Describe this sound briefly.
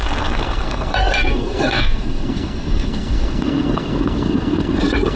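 Tomato sauce simmering and bubbling in a cast-iron pot around a whole stuffed cabbage.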